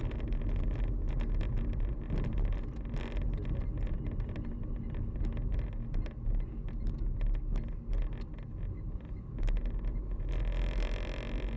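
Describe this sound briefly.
Car's engine and tyre noise heard from inside the cabin while driving in city traffic.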